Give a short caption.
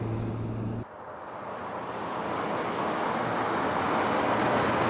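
Mercedes-Benz S 400 Hybrid saloon driving past: tyre and engine noise with a steady low hum grows as it approaches.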